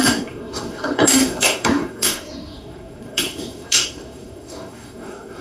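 Metal ladle clinking against ceramic bowls as soup is ladled from a serving bowl into a small bowl: a series of sharp clinks, the loudest about a second in.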